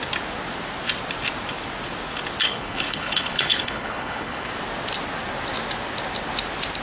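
Scattered small, sharp metallic clicks and ticks of a multitool's screwdriver bit working a tiny screw into a plastic 3D-printer printhead, bunched a little after two seconds in and again near the end.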